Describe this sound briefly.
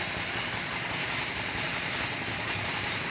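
Steady mechanical running noise, a rumble with an air hiss over it, from the compressed-air spray-painting rig: the air compressor feeding the HVLP spray gun.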